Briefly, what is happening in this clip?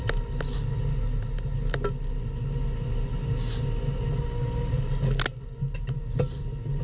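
Bobcat E10 mini excavator working, its small diesel engine running steadily under load with a steady whine over it. Scattered knocks and scrapes come through as the machine digs out a palm stump.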